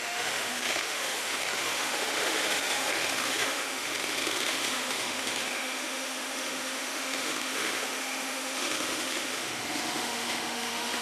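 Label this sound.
hand mixer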